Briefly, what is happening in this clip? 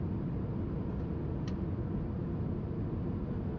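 Steady low rumble of engines and rushing air heard inside the cabin of an Airbus A380-800, with a faint steady hum and a few light ticks.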